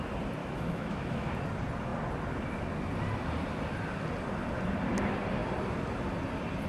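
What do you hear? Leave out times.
Steady rumble of a Boeing 737-800's CFM56 jet engines heard from far off as the airliner rolls out and taxis after landing, blended with city traffic noise.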